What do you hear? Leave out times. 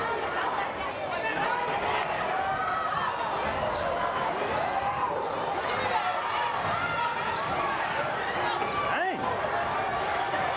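Basketball being dribbled on a hardwood gym floor during live play, under the steady din of a gym crowd's voices and shouts.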